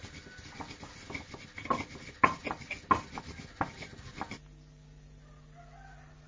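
Cutlery clinking and scraping against a plate while eating, a run of sharp irregular clinks that stops abruptly about four seconds in, giving way to a steady low hum.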